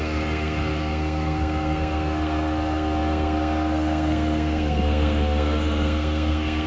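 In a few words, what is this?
boat engine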